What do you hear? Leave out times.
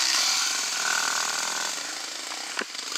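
Off-road motorcycle engines revving as dirt bikes race past on a dirt course.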